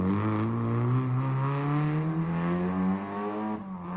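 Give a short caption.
Rally car engine accelerating hard out of a hairpin, its pitch climbing steadily.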